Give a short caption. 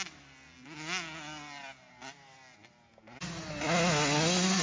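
Honda CR125R two-stroke motocross bike revving up and down as it rides the track, its pitch rising and falling with each throttle change and shift.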